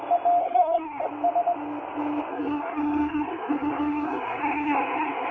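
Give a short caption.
ATS-20 (SI4732) shortwave receiver in LSB on the 40-metre band: steady static hiss with two beeping tones keyed on and off at once, one higher and one lower.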